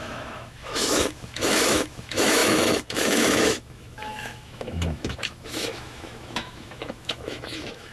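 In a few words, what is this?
slurping noodles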